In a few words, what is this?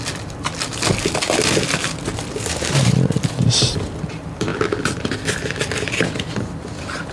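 plastic wrap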